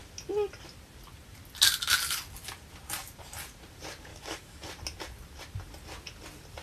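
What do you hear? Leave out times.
A person chewing crunchy food up close: scattered small crunches and mouth clicks.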